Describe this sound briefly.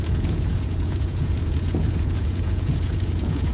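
Steady low rumble of a truck driving on a wet road, heard from inside the cab, with rain striking the windshield.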